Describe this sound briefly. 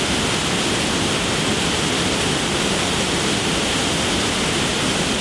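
Rushing whitewater of a river running over rapids and a waterfall.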